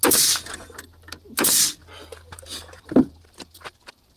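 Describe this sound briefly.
Pneumatic framing nailer driving nails into wooden sheeting blocks between I-joists.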